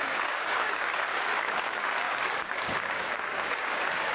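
Boxing crowd applauding steadily, a dense, even clapping.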